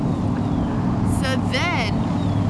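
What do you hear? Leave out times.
A steady low mechanical hum, like a motor or engine running, with wind rustling on the microphone.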